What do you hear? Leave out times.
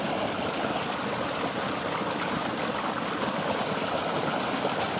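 Steady rushing and splashing of water pouring down a chute onto the cup-shaped paddles of a homemade water wheel and spilling out below.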